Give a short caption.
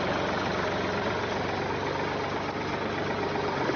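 Tractor engine running steadily at idle, with a fast knocking clatter over a low hum.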